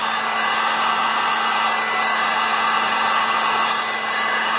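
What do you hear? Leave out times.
Heat gun on its low setting blowing over freshly poured epoxy resin to pop the surface bubbles. It switches on with its motor hum rising to a steady pitch.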